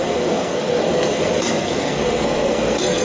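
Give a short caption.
Hand hammer blows on the red-hot eye of a forged box wrench, worked over a pin on a steel block.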